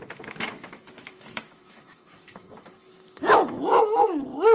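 Great Dane puppy barking at a paper bag: about four drawn-out barks that waver in pitch, starting about halfway in. Before them, crinkling and scuffling as the puppy goes at the bag.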